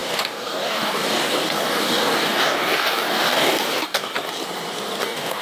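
Skateboard wheels rolling on smooth concrete with a steady rolling noise. About three and a half seconds in come sharp clacks as the board hits a ledge in a trick, then a few lighter clicks.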